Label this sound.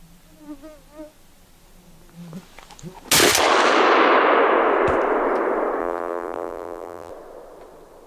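shotgun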